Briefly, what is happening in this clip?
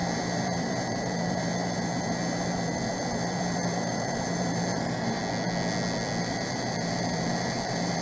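Tattoo machine running with a steady buzz as the needle works ink into skin.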